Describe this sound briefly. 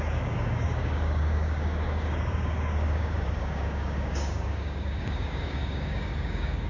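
Kenworth T800 semi's Cat diesel engine running with a steady deep rumble as the truck rolls slowly.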